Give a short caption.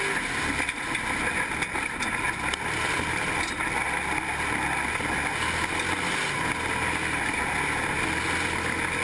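Dirt-track Pro Stock race car's engine running hard at racing speed, heard onboard through a GoPro, its pitch rising and falling again and again, over a steady loud rush of wind and road noise.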